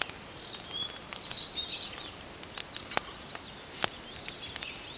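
Small songbird singing a short, high warbling phrase about a second in, with fainter chirps later, over forest ambience and a few scattered sharp crackles.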